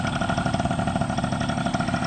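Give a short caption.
Paramotor engine and propeller running at high throttle for a take-off run, a steady buzzing drone.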